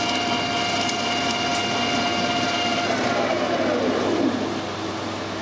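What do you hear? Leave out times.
Metal lathe running under a thread-cutting pass, its gear train giving a steady multi-tone whine.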